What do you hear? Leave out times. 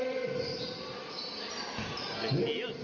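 Basketball bouncing on a concrete court during play, a few separate thuds, amid the voices and shouts of spectators and players.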